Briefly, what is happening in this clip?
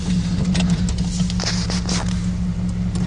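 Engine running to drive a timber loader crane's hydraulics, its note rising and falling several times as the crane is worked, with scattered clanks and knocks from the crane and grapple.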